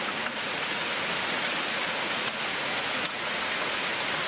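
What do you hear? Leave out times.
Heavy hail and rain pouring down onto a street and parked cars.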